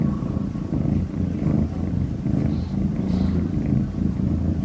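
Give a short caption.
Blue-grey British Shorthair kitten purring softly and steadily as it is stroked and massaged.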